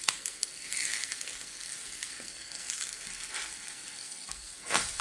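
Seafood pancake sizzling steadily in oil in a frying pan, with a sharp click of the spatula against the pan just after the start. Near the end it is flipped and lands in the pan with a slap, the loudest sound.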